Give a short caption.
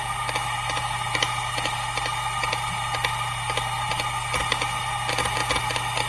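Hitachi Deskstar 7K80 hard disk drive spinning at 7200 rpm on fluid-dynamic bearings: a steady low hum with fainter whine above it, broken by quick irregular ticks of the heads seeking.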